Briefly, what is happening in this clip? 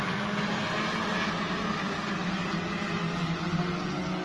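A field of V6 stock cars racing around an oval track, their engines rising and falling in pitch as they work through the laps.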